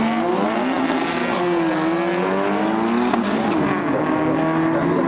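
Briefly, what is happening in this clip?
Two tuned old Volvo cars, one of them an Amazon, launching off a drag-strip start line and accelerating hard, their engines revving up with the pitch climbing and dropping back at gear changes.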